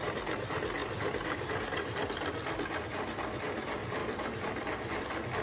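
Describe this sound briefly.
Homemade single-cylinder spark-ignition petrol engine running at a steady speed with a fast, even mechanical clatter. Its cylinder is made from a jeep wheel cylinder and drives a heavy flywheel.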